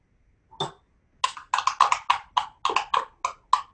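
A single light tap, then a quick run of short scraping clicks, about four a second, as pink salt is added to a bowl of goat cheese spread.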